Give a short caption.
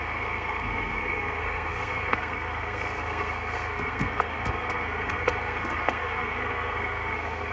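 President Lincoln II+ CB transceiver receiving on 27 MHz lower sideband.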